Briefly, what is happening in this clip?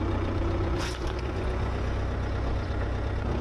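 A car engine running low and steady as the car creeps forward, its tyre crushing small plastic objects, with several sharp cracks and crunches as they break.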